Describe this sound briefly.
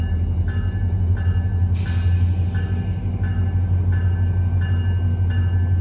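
Metrolink diesel locomotive rolling slowly into a station.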